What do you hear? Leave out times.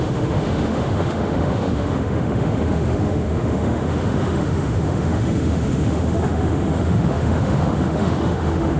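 Motorcycle riding steadily along a road: a continuous engine drone mixed with rushing wind and road noise, with no breaks.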